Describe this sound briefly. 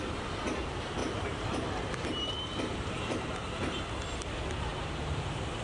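Steady street traffic noise with people talking nearby.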